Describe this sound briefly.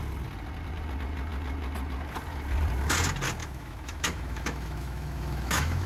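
Farm tractor's engine running steadily while it drags a felled live oak tree on a chain.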